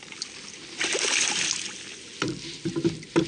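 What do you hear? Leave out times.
A hooked herabuna (Japanese crucian carp) splashing and thrashing at the surface while it is played and drawn into a landing net.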